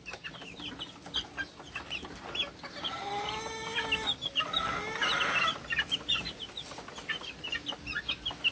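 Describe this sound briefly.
A pen of one-month-old Sweater gamefowl chicks peeping: many short, high peeps.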